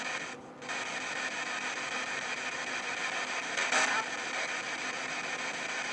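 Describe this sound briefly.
P-SB7 spirit box radio sweeping through stations.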